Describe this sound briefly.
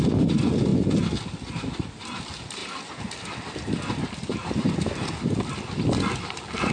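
Hoofbeats of a ridden American Quarter Horse gelding moving through sand footing, a steady rhythmic beat that swells louder several times.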